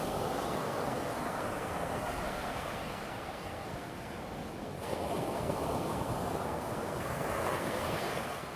前洲子, 淡水區, New Taipei City - the waves
On the beach, Sound of the waves
Zoom H2n MS+XY